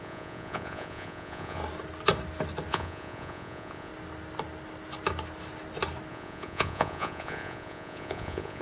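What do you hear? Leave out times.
Scattered light clicks and knocks from an aluminium cup and a plastic tub being handled and set down, over a steady low hum.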